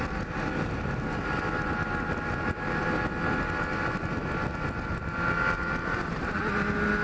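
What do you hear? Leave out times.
Kawasaki Z1000 inline-four running through a straight-pipe exhaust with no muffler, under way at highway speed, with wind noise on the microphone.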